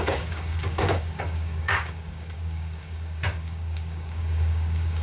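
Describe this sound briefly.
Food stir-frying in a pan with a faint sizzle: a cooking utensil knocks and clinks against the pan at irregular moments.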